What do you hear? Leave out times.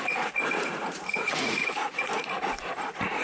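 Footsteps and brushing through forest undergrowth, with many small crackles and knocks.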